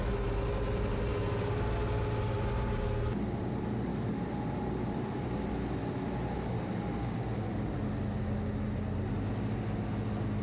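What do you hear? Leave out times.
Diesel farm machinery running steadily: a telehandler's engine heard from inside its cab, with a constant humming whine over a deep rumble.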